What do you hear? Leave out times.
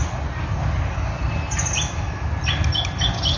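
Small birds chirping in the background.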